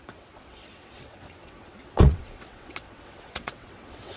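Wood campfire crackling, with a few sharp pops scattered through. About two seconds in there is one dull, deep thump, the loudest sound.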